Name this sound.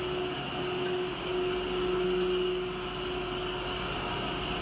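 machinery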